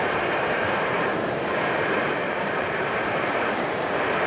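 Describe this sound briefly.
Gauge 1 (1:32-scale) model electric locomotive pulling tank wagons along the layout's track, with a steady rolling rumble of wheels on rail.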